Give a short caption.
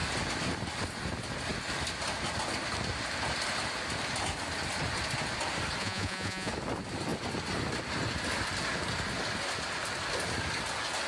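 Small hail mixed with rain falling steadily on wet pavement and parked pickup trucks, a dense hiss with fine ticking.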